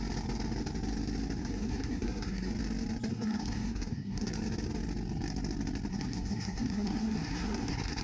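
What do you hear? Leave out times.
A car engine revved and held at a steady high rev, with rapid crackling from the exhaust as it spits flames.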